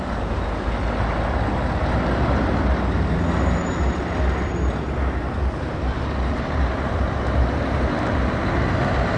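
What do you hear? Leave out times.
Heavy truck diesel engines: a Scania tractor unit drives slowly past close by, its engine running steadily, over the rumble of more lorries moving up in a queue behind it.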